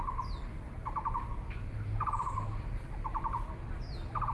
碧湖公園, Taipei City - in the Park
Birdsong, Frogs sound, Aircraft flying through
Taipei City, Taiwan